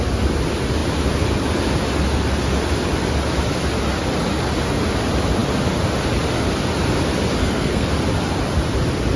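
Swollen Koshi River rushing through the barrage gates in flood, a loud, steady roar of churning water.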